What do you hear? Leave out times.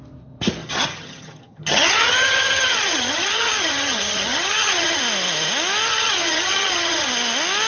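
Pneumatic die grinder with a flap wheel sanding down a lumpy aluminum weld: a hiss of air with a whine whose pitch sags and recovers again and again as the wheel is pressed onto the metal and eased off.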